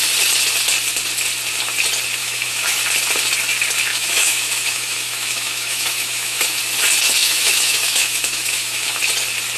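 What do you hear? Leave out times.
A steady crackling sizzle with a few louder swells of crackle, over a low steady hum.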